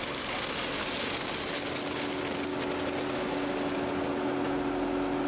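A vehicle running steadily: a loud even hiss of engine and fan noise over a constant two-note hum.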